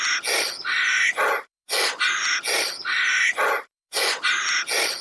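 A chirping animal call, repeated three times in identical phrases about two seconds long, each made of several quick sharp chirps with short silent gaps between phrases.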